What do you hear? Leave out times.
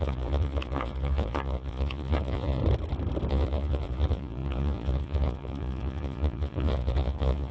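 Steady low rumble of a moving vehicle, wind buffeting the microphone and tyres running over rough ground, with a dense crackle from the surface of a dirt track.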